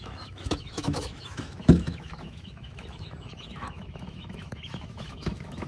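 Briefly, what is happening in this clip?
A brood of Pekin ducklings peeping.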